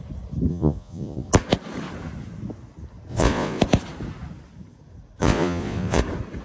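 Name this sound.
fireworks cake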